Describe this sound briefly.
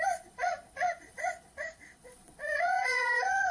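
A toddler whimpering: a run of five or six short cries.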